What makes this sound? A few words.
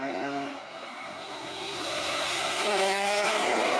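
motorcycle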